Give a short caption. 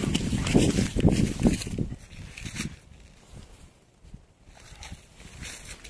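A dog scuffling and romping on grass and dry leaves.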